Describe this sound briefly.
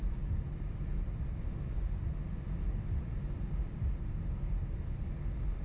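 Steady drone of an Airbus A320-family airliner's jet engines and airflow heard inside the passenger cabin, a deep rumble with faint steady hums above it that does not change.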